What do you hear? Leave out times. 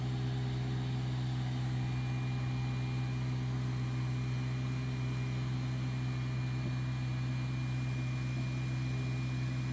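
Mini excavator's diesel engine running steadily while its boom works a vacuum slab lifter.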